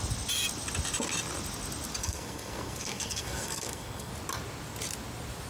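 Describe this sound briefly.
Remote-controlled Pride powerchair turning in place on asphalt: short, faint whirring bursts from its motors and actuators, with a few sharp clicks.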